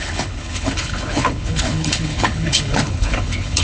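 Scattered light knocks, clicks and scrapes of hand work: a spade being worked in soil and plastic drain pipe and sump fittings being handled. Under them runs a low steady rumble.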